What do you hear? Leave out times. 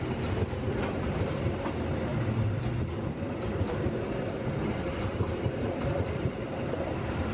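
Long-distance passenger train coaches passing close by at speed, their steel wheels running on the rails with a steady loud noise.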